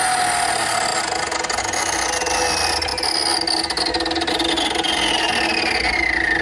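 Bauer 14-inch corded wet/dry concrete saw's 15-amp electric motor and blade coasting down after a cut through steel: a whine that falls steadily in pitch throughout, with some scratchy ticking around the middle. It takes a while to wind down.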